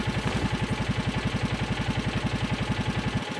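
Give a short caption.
Pickup truck's engine running at a steady idle after sitting unstarted for over a month.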